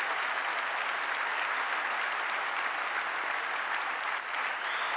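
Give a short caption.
Large audience applauding steadily, with a few short cheers rising over the clapping.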